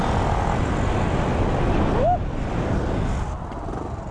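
Wind buffeting the microphone of a camera on a moving motorcycle, with the motorcycle's engine running underneath. A short rising tone sounds about halfway through.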